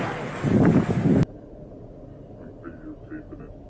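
Loud rushing noise of wind and water spray on a phone microphone beside a boat, surging twice and then cutting off suddenly about one and a half seconds in. Faint voices follow.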